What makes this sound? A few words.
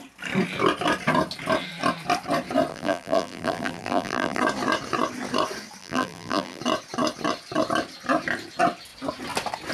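pig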